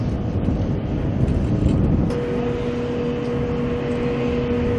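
Jet airliner noise on an airport apron: a low rumble, with a steady two-note hum coming in about two seconds in.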